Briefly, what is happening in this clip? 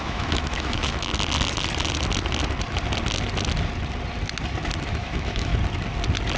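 Wind buffeting the microphone of a bicycle-mounted Garmin VIRB action camera, over a steady rush of tyre and road noise.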